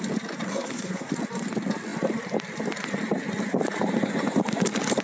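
Wheels rolling over a concrete footpath and asphalt road during a ride, a steady rumble broken by many irregular rattles and knocks.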